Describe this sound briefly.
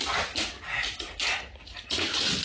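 Boston terrier barking in bursts during excited play.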